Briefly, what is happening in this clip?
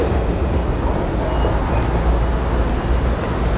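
Steady low rumble of an underground metro platform, with Marunouchi Line trains standing at the platforms.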